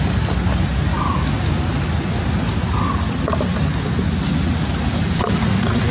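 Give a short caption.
Outdoor ambience: a steady high-pitched hum over a low rumble.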